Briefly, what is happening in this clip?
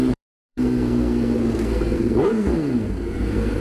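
Kawasaki ZX-10R's inline-four engine running on the move, its pitch sinking slowly as it eases off, lifting briefly and sinking again.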